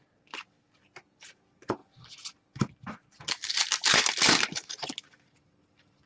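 Hands flipping through a stack of trading cards: scattered soft clicks and slides of card on card, with a denser run of sliding and rustling from about three and a half to five seconds in.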